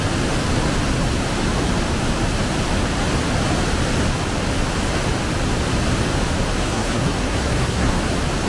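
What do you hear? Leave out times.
Waterfall rushing, a loud, steady, unbroken roar of falling water.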